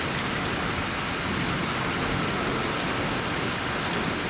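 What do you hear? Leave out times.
Steady rain falling, an even hiss with no breaks.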